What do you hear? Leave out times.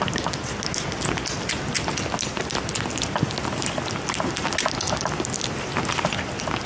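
Young kitten eating wet cat food from a porcelain saucer: a continuous, irregular run of small wet clicks and smacks from chewing and licking.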